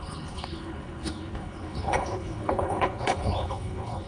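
A quick run of sharp metallic clicks and clinks, about two to three and a half seconds in: a rusty steel gear from a Caterpillar 120B grader's control box being handled on concrete.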